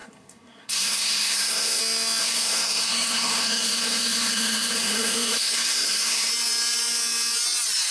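Oscillating multi-tool switched on about half a second in, running steadily at full speed as its blade cuts at a stuck plastic drain fitting in a sink bottom. It drops a little in pitch partway through and winds down near the end. A few light knocks come just before it starts.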